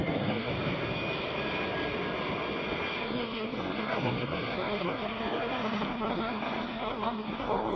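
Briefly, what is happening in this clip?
Jet engines of a Boeing 737 airliner on final approach, passing low overhead with a steady loud rush of engine noise. A high whine over it drifts slowly down in pitch.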